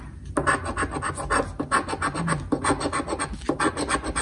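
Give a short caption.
A coin scratching the coating off a scratch-off lottery ticket: quick rasping strokes in runs.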